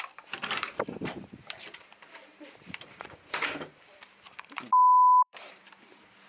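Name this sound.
censor bleep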